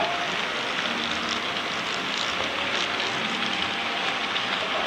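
HO-scale model freight train rolling past, a steady rattling hiss of metal wheels running on the track as a long line of wagons goes by.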